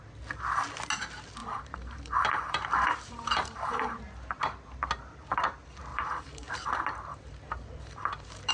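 A spoon clicking and scraping against a ceramic bowl as rice is stirred and mixed in it, in a run of repeated knocks.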